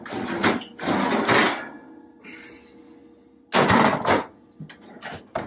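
Metal baking sheets scraping and clattering as they are pulled off the oven rack and set down on the cast iron grates of a gas stovetop. The loudest clatter comes a little past the middle, and a few sharp knocks near the end include the oven door shutting.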